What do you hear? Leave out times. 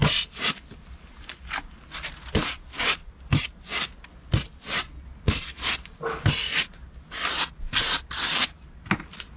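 Expanded polystyrene (EPS) insulation board being cut and handled on an EPS guillotine: a run of sharp knocks and clicks.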